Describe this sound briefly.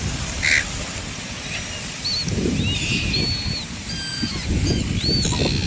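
A flock of silver gulls calling.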